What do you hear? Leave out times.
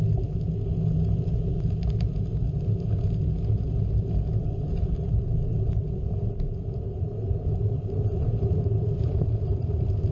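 Steady, muffled rumble of a gravel bike's tyres rolling over a dirt-and-gravel road, the road vibration picked up by a bike-mounted GoPro.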